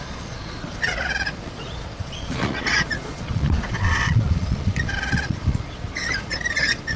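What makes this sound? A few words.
chicken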